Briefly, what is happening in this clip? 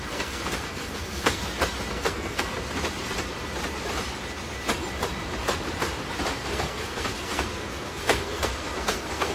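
Freight train of tank cars rolling past: a steady rumble, with the wheels clicking over rail joints again and again.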